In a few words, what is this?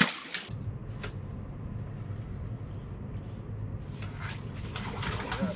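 splash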